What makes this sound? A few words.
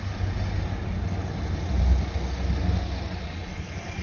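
truck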